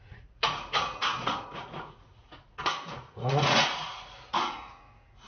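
Tin snips cutting through a bent galvanized steel plasterboard rail: a series of sharp metallic snips, crunches and clatters as the blades close on the thin sheet metal and the cut pieces knock together.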